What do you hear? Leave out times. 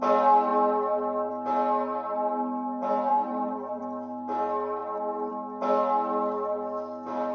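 A single large swinging church bell, the 4,820 kg Mauritius bell cast by Perner of Passau in 2003 and tuned to A-flat below middle C, rings alone.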